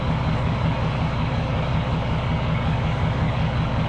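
Dump truck's engine idling steadily, a low, evenly pulsing rumble heard from inside the cab.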